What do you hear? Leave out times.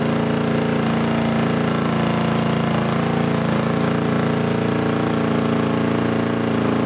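Titan 62 cc two-stroke gasoline engine of a giant-scale RC plane, fitted with a Chinese ignition, running on a ground test run.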